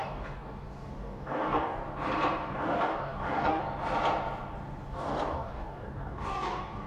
Lisbon, Travessa do Forno do Torel - street ambience
noon break is over, nearby contruction work starts, echoes of tools and voices, street and station ambience
Lisbon, Portugal, 1 July